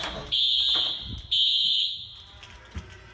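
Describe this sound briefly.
Dormitory fire alarm sounding the temporal-three evacuation signal.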